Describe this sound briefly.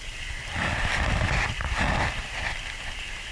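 Rain falling on the water as a steady hiss.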